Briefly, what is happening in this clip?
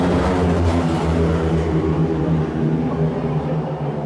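A pack of four speedway motorcycles racing, their 500cc single-cylinder methanol engines running flat out.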